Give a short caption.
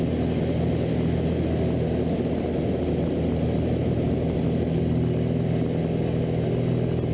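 Pitts S-2A biplane's four-cylinder Lycoming engine and propeller running steadily, heard from inside the cockpit.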